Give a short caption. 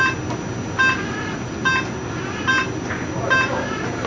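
Veterinary anaesthesia monitor beeping in time with the anaesthetised dog's pulse.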